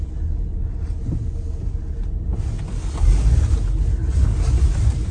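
Low rumble of a car driving slowly, heard from inside the cabin, growing louder about three seconds in.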